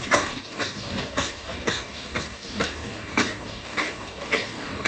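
A group of pigs eating from a trough: a steady run of short chomping sounds, about two a second.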